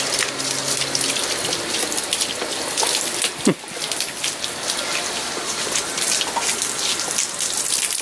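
Water from a garden hose splashing onto stone patio paving: a steady spattering hiss dotted with small splash ticks.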